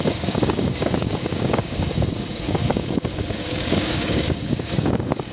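Wind buffeting the microphone over the rumble of a moving vehicle, heard from on board as it travels along a road.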